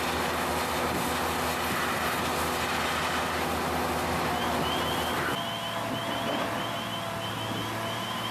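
Steady hiss of a fire hose's water spray and steam off hot, smouldering debris, over a running engine's drone. About five and a half seconds in it cuts to a quieter steady engine hum, with a faint run of short, high, rising chirps.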